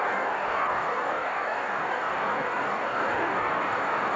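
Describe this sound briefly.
Distant steam train running across open country: a steady rushing noise with no distinct exhaust beats.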